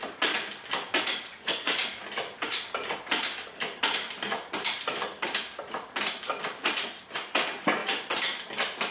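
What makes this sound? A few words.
engine hoist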